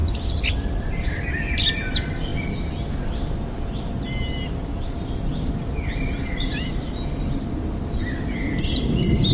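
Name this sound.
birds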